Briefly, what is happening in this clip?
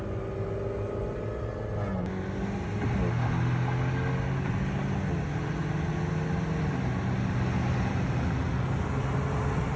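Car engine and road noise heard from inside the cabin at highway speed.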